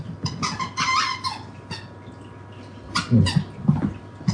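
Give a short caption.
Scottish terrier puppy playing with her toys on a rug: scattered squeaks, rustles and knocks.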